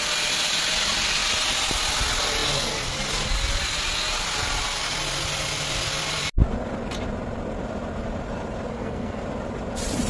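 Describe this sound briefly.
Handheld electric sander running continuously against the wooden slats and frame of a partition.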